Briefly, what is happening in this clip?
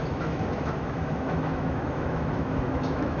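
Izuhakone Railway 5000 series electric train running on the line, heard from inside the driver's cab: a steady hum and rumble of motors and wheels on rail, with a few sharp clicks.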